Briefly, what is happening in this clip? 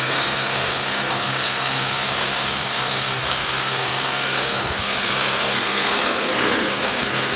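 Electric power chisel (hammer drill in chisel mode) chipping plaster out of a wall corner. It starts and stops in three short bursts.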